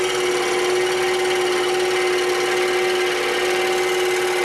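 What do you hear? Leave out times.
Excalibur scroll saw running steadily, its blade stroking up and down as it cuts through a block of wood.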